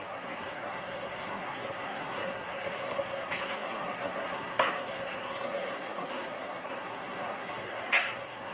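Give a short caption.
Fire truck engine running to pump water to the hoses.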